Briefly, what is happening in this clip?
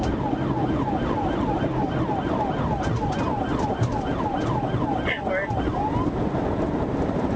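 Police cruiser's siren sounding in rapid, evenly repeating sweeps over the car's engine and road noise, heard from inside the cruiser during a pursuit.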